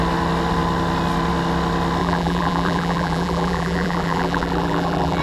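Microlight trike's engine and propeller running steadily, with rushing air, the pitch dropping a little about three and a half seconds in.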